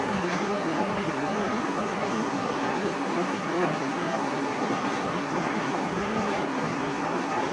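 Solidoodle 3 3D printer running a print: the steady whine of its stepper motors, with a pattern that repeats a little more than once a second as the print head goes back and forth over the small part.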